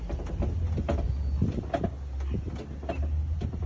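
Safari ride truck running with a steady low rumble, with scattered light rattles and knocks from the vehicle body.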